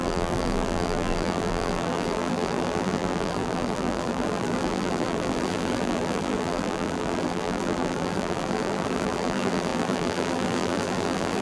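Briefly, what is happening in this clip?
Steady rushing outdoor field ambience.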